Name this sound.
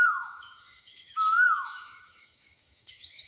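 bird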